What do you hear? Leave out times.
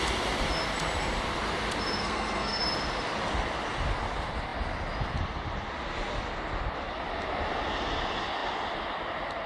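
London Midland Class 172 Turbostar diesel multiple unit pulling out of the platform, its underfloor diesel engines running under power with the wheels rumbling on the rails.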